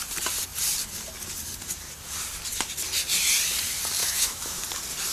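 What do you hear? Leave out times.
Rustling, scraping and small clicks of a strap being wrapped around a wooden post and a PVC conduit and pulled tight.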